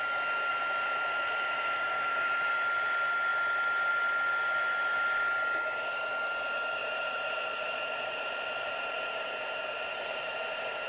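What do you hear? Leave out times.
Heat embossing tool (heat gun) running steadily, its fan blowing hot air with a steady whine over a rushing noise, melting white embossing powder on paper.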